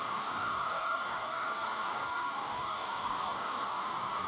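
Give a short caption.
HO-scale model coal train running on its track: the locomotives and a long string of hopper cars roll past with a steady rolling and rattling hiss.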